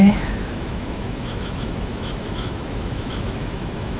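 A short, rising hum from a person at the very start, then a series of faint short strokes of a felt-tip Pilot permanent marker on sketchbook paper.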